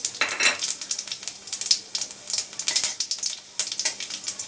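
Panch phoron seeds and dried red chillies sizzling in hot mustard oil in a steel wok, with a dense run of irregular small crackles and pops.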